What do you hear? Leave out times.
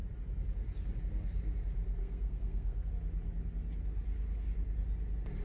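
Steady low rumble of a car being driven: engine and road noise.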